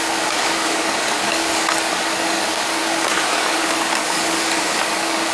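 Steady hiss with a low steady hum, broken by a few scattered faint clicks.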